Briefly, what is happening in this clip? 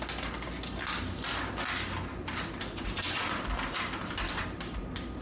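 Scissors cutting paper: irregular runs of blade snips and clicks with paper rustling, separated by short pauses.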